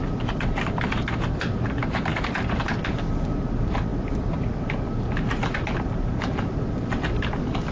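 Typing on a computer keyboard: a run of irregular key clicks over a steady low hum.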